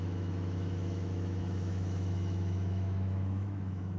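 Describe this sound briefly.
Caterpillar 336D L hydraulic excavator's C9 six-cylinder diesel running steadily under hydraulic load as the machine digs and swings.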